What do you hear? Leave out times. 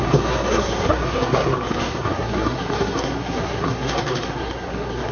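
A tractor's engine running as it slowly pulls an Aveling-Barford road roller, whose steel drums rumble and clatter over the road, with a steady low engine hum throughout.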